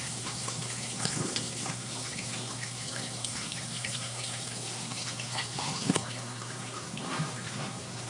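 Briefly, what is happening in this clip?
Water trickling in a planted paludarium, with a scattering of separate drips and a low steady hum underneath.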